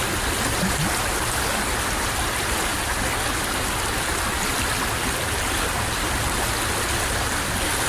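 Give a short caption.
Fast-flowing river water, a steady, even rush with no breaks.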